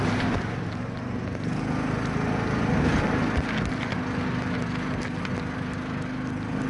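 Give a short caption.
Utility vehicle's engine running steadily as it drives along a dirt track, with scattered knocks and rattles from the vehicle jolting over bumps.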